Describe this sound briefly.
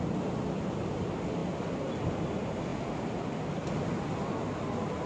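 Steady hiss of heavy rain falling on an open, wet road.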